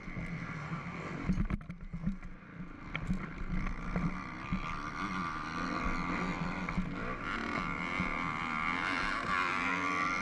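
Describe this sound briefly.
Motocross dirt bike engine heard from on the bike, revving up and falling back again and again as it is ridden hard around a dirt track, with wind buffeting the microphone and knocks from the bumps.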